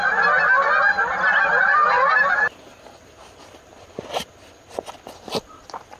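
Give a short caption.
A large flock of geese passing overhead, many birds honking continuously at once.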